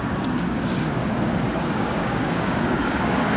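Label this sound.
road traffic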